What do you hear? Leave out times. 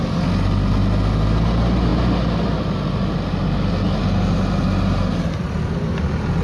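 JCB 3DX backhoe loader's diesel engine running, its note rising and falling several times as the loader arm works, with water splashing as the raised front bucket pours out river water.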